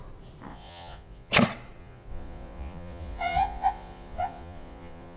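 Italian greyhound whining in three short, high cries about three and a half seconds in, each rising in pitch. Earlier, about one and a half seconds in, comes one short sharp burst of noise, the loudest sound.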